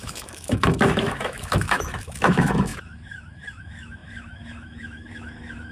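A hooked jack thrashing and splashing at the surface beside a kayak, in several loud bursts over about three seconds. After that the splashing stops and a steady, warbling tone remains.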